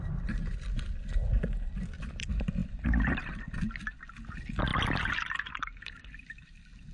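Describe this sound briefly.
Underwater sound of a free diver swimming: water rushing and gurgling past the submerged camera.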